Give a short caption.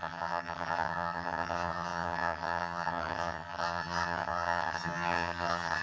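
A large flock of wild geese calling, many honks overlapping in a constant din that grows gradually louder.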